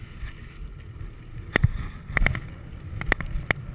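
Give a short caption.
Mountain bike ridden fast down a dirt trail: tyres rolling over hardpack and loose gravel under a steady low rumble, with irregular rattles and sharp knocks from the bike over bumps, bunching into clattering clusters on rougher sections.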